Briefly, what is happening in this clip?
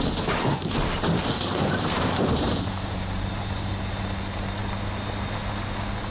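A car crashing and rolling over.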